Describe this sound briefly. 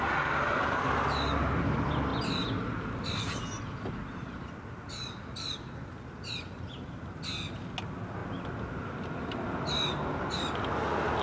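Birds calling: a series of short, high, sharp calls, about a dozen, some in quick pairs, over a low background rumble.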